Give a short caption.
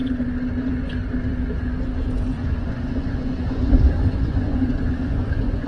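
Bicycle riding noise: wind rumbling on the microphone and a steady hum that slowly rises a little in pitch.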